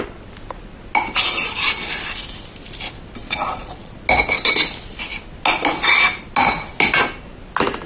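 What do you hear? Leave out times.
Metal spoon scraping and tapping against a round metal baking pan and a mixing bowl as thick oat-bran dough with raisins is spooned in and spread out: irregular short scrapes and clinks.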